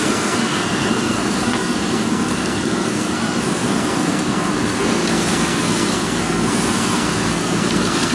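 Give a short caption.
JCB 3DX backhoe loader's diesel engine running steadily under digging load as the backhoe arm works, with a few sharp knocks from the bucket and arm.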